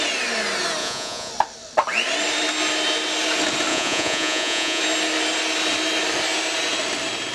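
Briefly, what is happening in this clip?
Electric hand mixer running, its beaters churning cake batter in a glass bowl.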